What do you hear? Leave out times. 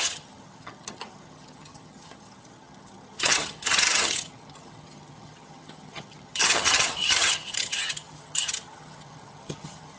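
Ratchet wrench with a long socket working on the 17 mm sway-bar bracket bolts.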